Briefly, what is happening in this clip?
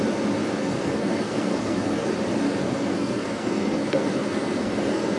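Steady rushing noise of a small electric blower-type motor, running evenly without change.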